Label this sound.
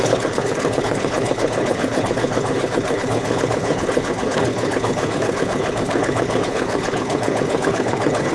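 embroidery machine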